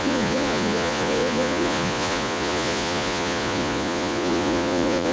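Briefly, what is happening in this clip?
Programme audio of a television broadcast played back in a room.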